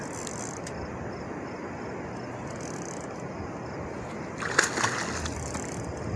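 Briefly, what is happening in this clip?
Steady rush of river water.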